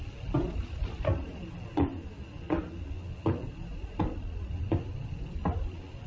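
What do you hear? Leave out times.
Radio signal of the pulsar PSR B0329+54 turned into sound.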